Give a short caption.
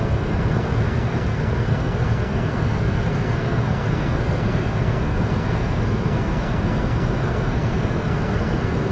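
Boeing 747-400 in flight heard from inside the fuselage: a steady jet engine drone and airflow rush with a strong low hum.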